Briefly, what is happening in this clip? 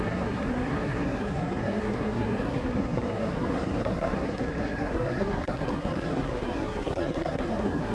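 Bajaj Pulsar NS160's single-cylinder engine pulling hard at speed under full throttle, heard through heavy wind rush.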